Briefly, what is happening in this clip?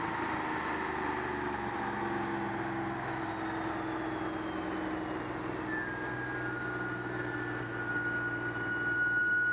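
Porsche 914/6's air-cooled flat-six idling on a chassis dyno just after a full-throttle pull.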